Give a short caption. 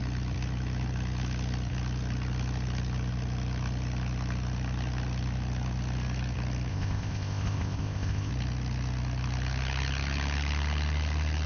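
A piston engine running steadily at low speed.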